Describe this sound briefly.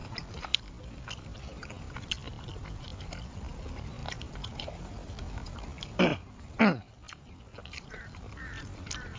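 Close-miked chewing and biting of grilled catfish and papaya salad eaten by hand: wet mouth clicks and smacks throughout.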